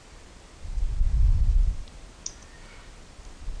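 Computer keyboard being typed on: a low rumble lasting about a second, then one sharp key click about halfway through. A voice begins just before the end.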